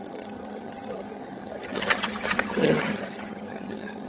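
Fishing tackle handled on a kayak: a few light clicks, then a burst of sharp clicking and rattling about two seconds in, with a short low knock near the end of the burst.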